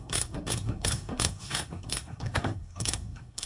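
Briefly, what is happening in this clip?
Rapid, irregular small clicks and ticks of plastic and metal parts being handled behind the Honda Scoopy-i's handlebar cover.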